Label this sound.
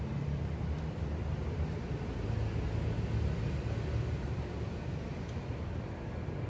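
rumble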